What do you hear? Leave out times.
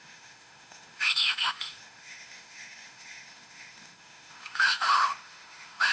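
Short recorded sound clips played through the small speaker of a Star Trek TOS communicator replica.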